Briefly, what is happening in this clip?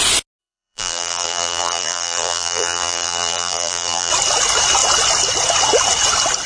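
Steady rush of flowing water, a stream or small waterfall, heard across several clips joined by abrupt cuts with brief gaps.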